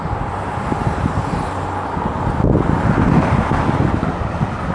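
Road traffic: cars driving by beneath on the street, the loudest one passing about two and a half seconds in, with wind buffeting the microphone.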